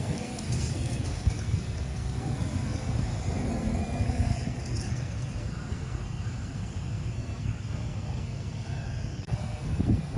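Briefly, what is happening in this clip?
Recorded dinosaur roars and growls played over outdoor loudspeakers, a deep, low sound.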